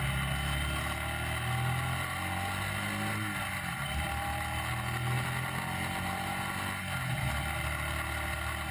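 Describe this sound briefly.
Classic racing sidecar outfit's engine pulling hard at racing speed, its pitch climbing through each gear and dropping back at every upshift, several times over, over a steady rush of wind noise.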